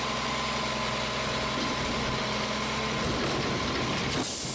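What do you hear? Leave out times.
CCC McNeilus rear-loader garbage truck's diesel engine idling steadily.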